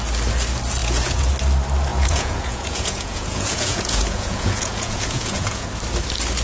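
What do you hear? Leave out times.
Young giant lop rabbits jostling and feeding in a wooden hutch: soft rustling with scattered small clicks and scrapes, over an on-and-off low rumble.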